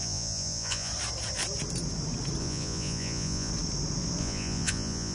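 Insects chirring steadily in a high band, with a few soft clicks from hands scraping spice paste off a stone grinding slab.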